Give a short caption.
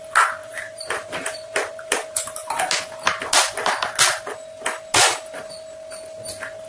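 Close-miked crunching as a hard, brittle white stick is bitten and chewed: a run of sharp, irregular crisp snaps, several of them loud, over a faint steady hum.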